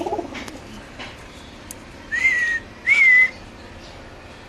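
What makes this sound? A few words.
pigeon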